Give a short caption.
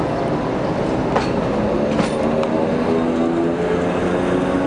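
Electric multiple unit train rolling past at close range: steady running noise with repeated wheel clicks over the rail joints and a humming drive tone that shifts in pitch.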